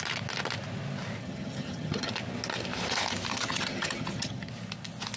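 Small clear plastic bead bags crinkling and rustling as they are handled, a few quick crinkles at a time with short pauses between.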